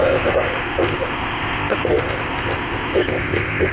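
Small irregular clicks and taps of plastic as fingers press a tiny combiner mirror into a black 3D-printed glasses frame, over a steady hiss. A faint high steady whine comes in about three seconds in.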